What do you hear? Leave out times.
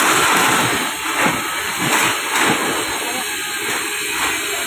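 Foil barrier wrapping crinkling and rustling as it is handled and pulled off a machine.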